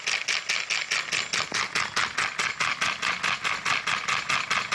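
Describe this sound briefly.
Homemade compressed-air reciprocating engine with a brass cylinder and valve running.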